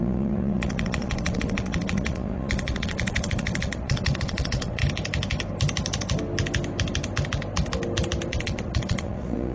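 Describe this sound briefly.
Typing on an IRON165 R2 custom mechanical keyboard with stock WS Red linear switches in a polycarbonate plate, gasket-mounted, with GMK keycaps. Keystrokes come in rapid bursts with short pauses.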